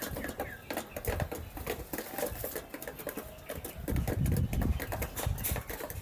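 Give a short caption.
Half-grown chickens pecking feed: a steady, irregular patter of beak taps, with soft clucks here and there.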